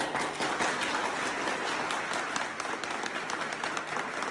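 A group of people applauding: many hands clapping together, dense and steady.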